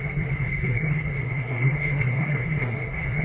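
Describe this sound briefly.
Steady wind and road noise on a handlebar-mounted camera while a bicycle rolls along a paved road.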